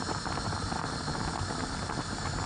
Sound effects > Objects / House appliances
Stove on with pot of boiling water. Recorded with a Zoom H1essential